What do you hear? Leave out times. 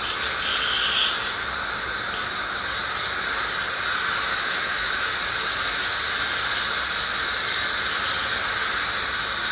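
Woodpecker ultrasonic scaler working against heavy tartar on the teeth: a steady high-pitched whine with the hiss of its water spray.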